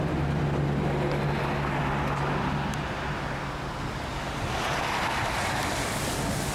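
Canadian National diesel locomotives running with a low, steady engine hum, under a rushing noise that swells about five seconds in.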